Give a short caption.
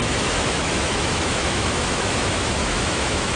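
Steady rushing of water pouring over a dam's waterfall.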